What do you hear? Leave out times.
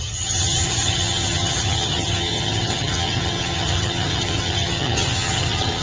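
Airbrush compressor running with a steady hum while air hisses from the airbrush spraying paint onto a nail tip.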